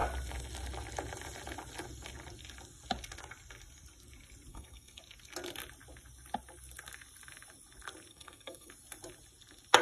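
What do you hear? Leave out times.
Hot water from an electric kettle pouring in a thin stream into a stainless steel saucepan of quail eggs.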